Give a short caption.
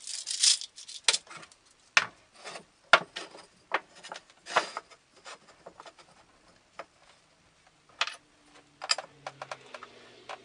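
Metal mounting brackets and screws clinking and 2x4 wood pieces knocking and rubbing as they are handled on a workbench: scattered, irregular clicks, knocks and clinks.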